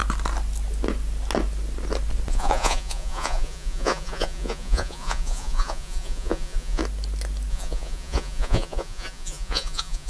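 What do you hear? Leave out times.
Close-miked biting and chewing of crunchy marshmallow: scattered crisp crunches and mouth sounds.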